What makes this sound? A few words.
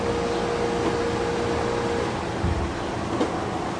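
fan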